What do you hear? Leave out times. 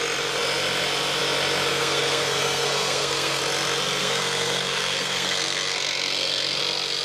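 A jigsaw mounted under a homemade jigsaw table runs steadily while its blade cuts wooden boards fed across the table by hand.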